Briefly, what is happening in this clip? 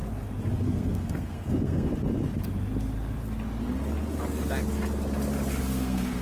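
Lamborghini Urus twin-turbo V8 running as the SUV pulls away.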